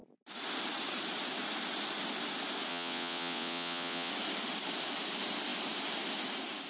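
River rapids rushing over rocks: a loud, steady rush of white water that starts abruptly just after the start and cuts off suddenly about a second before the end, leaving a much fainter steady rush.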